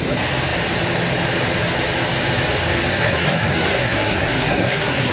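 Airliner cabin noise: the steady drone of the engines and rushing air, with a low hum of engine tones under a broad hiss. The hiss turns brighter about half a second in.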